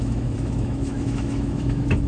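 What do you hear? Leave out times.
Airbus A319 cabin noise while taxiing, heard inside the cabin.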